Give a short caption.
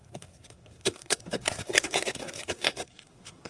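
Slime poked, pulled and kneaded by hand.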